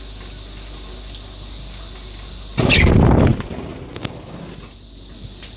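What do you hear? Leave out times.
Water from a kitchen tap running into a stainless steel sink as a budgerigar bathes under it.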